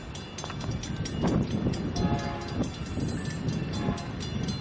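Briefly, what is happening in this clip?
Distant BNSF diesel freight locomotive's air horn sounding several separate blasts as the train approaches, over a low, fluctuating rumble.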